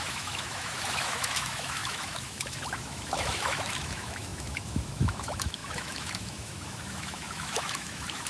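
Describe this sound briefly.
Small waves lapping on a stony shore, with light splashing and a few knocks as a golden retriever paws at a waterlogged stick in the shallows.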